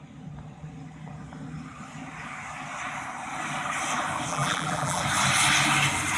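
Wings Air ATR 72 twin turboprop rolling fast along the runway. It comes closer throughout, so a steady low propeller drone with a rushing engine noise over it grows steadily louder.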